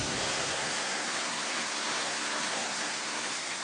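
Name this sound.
hiss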